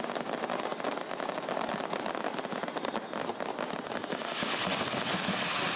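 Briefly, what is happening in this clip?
Fireworks going off: a dense, continuous run of rapid pops and crackles.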